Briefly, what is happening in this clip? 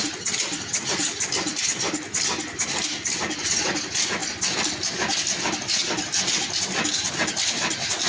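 Old black stationary diesel engine running steadily, with a rapid, even knocking beat.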